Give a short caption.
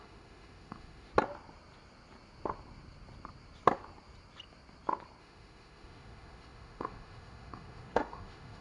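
Tennis ball being struck by rackets and bouncing on a hard court in a baseline rally.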